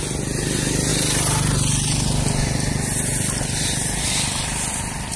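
A motor vehicle's engine passing by: a low hum that swells to its loudest about one and a half seconds in, then fades away.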